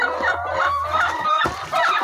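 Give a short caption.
A flock of laying hens clucking and calling over one another without a break, with scattered knocks and clicks throughout.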